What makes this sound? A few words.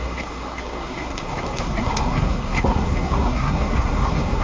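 car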